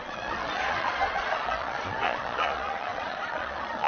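Many people laughing and snickering together, a continuous mass of chuckles.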